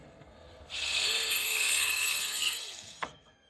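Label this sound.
power tool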